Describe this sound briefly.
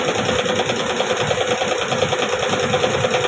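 A machine running steadily with a rapid, even clatter.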